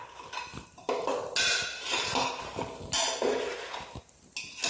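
Steel spatula scraping and clinking against a stainless steel bowl while fried petha strips are stirred through sugar syrup, in irregular strokes with two louder ringing clanks, about one and a half and three seconds in.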